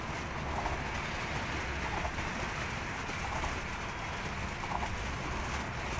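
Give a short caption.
Steady road and wind noise of a vehicle travelling at speed on an elevated highway.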